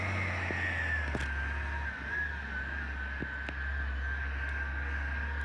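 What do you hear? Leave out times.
Dennis Eagle side-loading garbage truck's diesel engine running, with its automated arm gripping and lifting a plastic wheelie bin.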